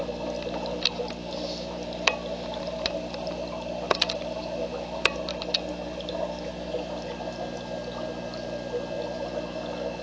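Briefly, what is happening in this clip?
Aquarium filter running: steady pouring, trickling water over a low, even hum.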